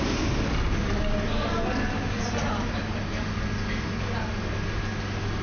Dinant, Belgium - Dinant station
Dinant is a small beautiful very touristic place. But, also, its a dead town, a dead zone, and the railway station is a fucking dead end station. Trains are rare, people look depressed, turnkey is rude, its raining since early on the morning. Are we in a rat hole ? In this recording, nothings happening. People wait, no train comes, noisy tourists arrive, a freight train passes. Everything look like boring, oh what a sad place...
29 September 2017